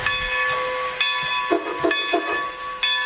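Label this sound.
steam locomotive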